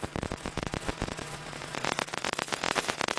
Rue de lOrme de Chamars, Besançon, France - Borne velocity - Arsenal
micro Elektrosluch 3+
Festival Bien urbain
Jérome Fino & Somaticae